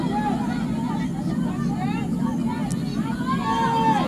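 Footballers shouting and calling to each other on the pitch in short rising-and-falling cries, over a steady low background rumble.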